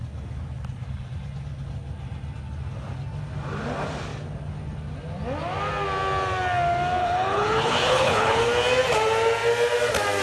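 Drag-racing motorcycle launching down the strip and accelerating hard. Its engine note climbs in pitch and grows louder, dropping briefly at each gear change. A low steady engine rumble is heard before the launch, about halfway through.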